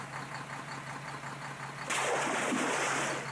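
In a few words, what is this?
toy truck splash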